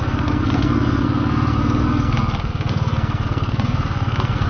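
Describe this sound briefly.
Motorcycle engine running as the bike is ridden slowly over a rough, rocky dirt track.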